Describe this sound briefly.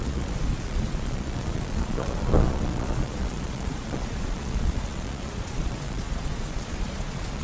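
Thunderstorm: steady rain with rolling thunder, swelling several times.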